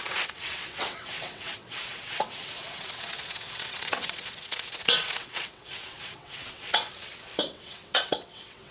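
Fried rice sizzling in a hot seasoned kadai while a metal ladle scrapes and knocks against the pan, a dozen or so sharp clanks at irregular intervals over a steady hiss.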